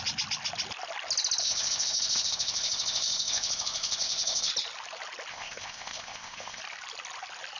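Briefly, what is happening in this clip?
Recorded songbird masteran of cak jenggot and cililin.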